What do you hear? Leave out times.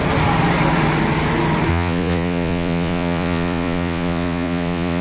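Mercedes-Benz O345K articulated bus's OM447hLA diesel engine running, with a blown exhaust, its pitch drifting slowly up and down.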